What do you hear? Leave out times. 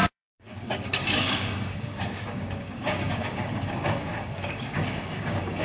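Demolition excavators working: a steady engine hum with scattered clanks and knocks.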